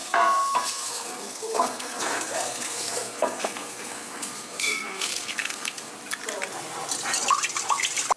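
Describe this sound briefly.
Sausage pieces and pecans sizzling in a cast iron skillet, with scrapes and clinks of a utensil stirring them.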